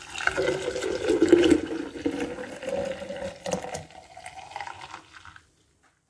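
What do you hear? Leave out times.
Blended mandarin, lemon and yoghurt juice pouring in a thick stream into a glass pitcher, a steady splashing fill whose pitch edges upward as the pitcher fills.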